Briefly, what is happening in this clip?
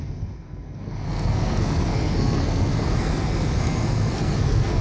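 Steady low rumble of a car driving, heard from inside the cabin: road and engine noise.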